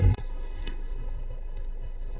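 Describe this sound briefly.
Hyundai Tucson cabin noise.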